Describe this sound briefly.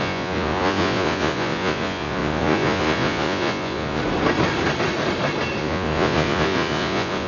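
Freight train's covered hopper and tank cars rolling past close by: a steady rumble of steel wheels on rail with repeated clickety-clack over the rail joints, swelling and easing as the cars go by.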